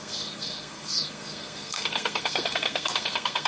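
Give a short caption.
Radar interference on the 17-metre band heard through a Yaesu FT-817 transceiver's speaker.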